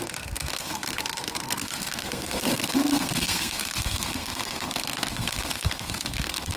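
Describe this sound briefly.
Wood fire crackling with frequent, irregular sharp pops, under a wire grill where raw meat is being laid to roast.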